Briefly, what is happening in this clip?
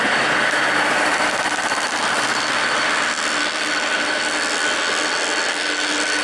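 Airbus A330-300's Rolls-Royce Trent 700 jet engines as the airliner touches down and rolls out: a steady roar with a held whine through it, swelling and easing a few times.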